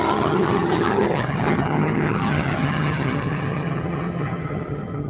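A jet aircraft's engine roar, loud and steady, with a whining tone that slowly rises, cutting off abruptly near the end.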